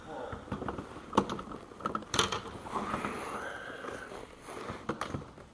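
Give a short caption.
Handling noise as a freshly caught crappie is held and unhooked in a plastic kayak: a few sharp clicks and knocks scattered through.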